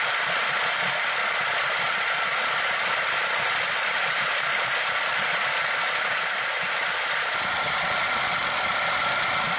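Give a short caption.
Yamaha 6E9 40 HP two-stroke outboard engine, cowling off, running steadily at a constant speed.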